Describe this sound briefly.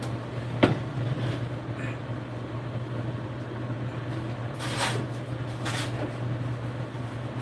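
A round baking pan being lifted off a glass-top electric stove.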